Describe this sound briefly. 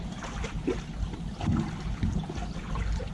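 Seawater lapping and trickling against rocks.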